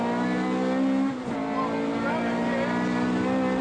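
Honda Civic rally car's engine heard from inside the cabin, running hard at steady high revs, with brief dips about one and a half seconds in and again near the end.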